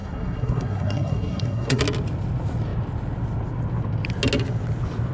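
Handling noise on a kayak: a steady low rumble, with a click at the start and two short knocks about one and a half and four seconds in, as gear and hands knock against the hull.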